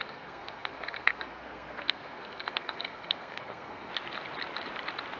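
European badger foraging with its snout in the gravel right beside the trail camera: irregular small clicks and crackles of feeding and rooting, over a faint steady hiss with a thin high whine.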